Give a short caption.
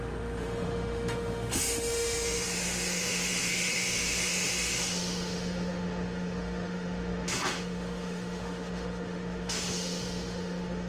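Restroom fixtures of an LIRR M7 railcar working over the car's steady hum.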